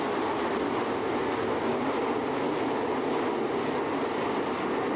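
A field of dirt-track race cars at speed on the oval, their engines blending into one loud, steady drone.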